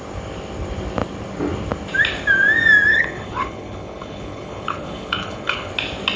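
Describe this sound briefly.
Rose-ringed (Indian ringneck) parakeet calling: a wavering, warbling chirp.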